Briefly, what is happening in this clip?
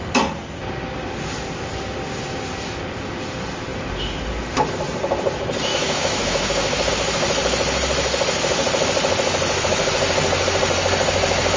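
Drill press running with its cutting tool hand-fed into a round metal workpiece held in a vise, a steady rasping machining noise.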